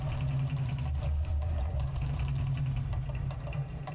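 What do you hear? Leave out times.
Mirage Volcano show in full eruption: a loud, continuous deep rumble from its loudspeaker soundtrack and gas flame bursts.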